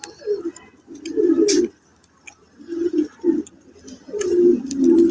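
Domestic pigeons cooing in low, rolling phrases, about four bouts of a second or less each, with a few sharp clicks between them.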